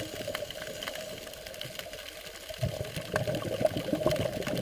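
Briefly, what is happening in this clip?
Underwater recording of steady, muffled water noise with a constant hum.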